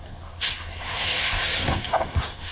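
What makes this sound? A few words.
computer mouse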